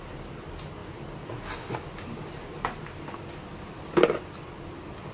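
Soft eating noises at a table: a few faint taps and mouth sounds from people eating rice and fish with their hands, with one louder short clink or smack about three and a half seconds in.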